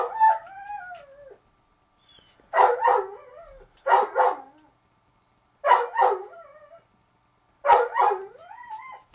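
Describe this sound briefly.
A man imitating a dog with his voice: about seven bouts of barking, several trailing off into whines that slide up and down in pitch.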